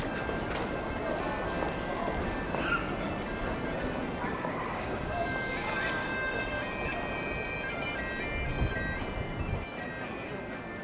Tallinn, Raekoja pl, noon
Tallinn, Raekoja plats, heels, bike, kids, wind, noon
Tallinn, Estonia, April 2011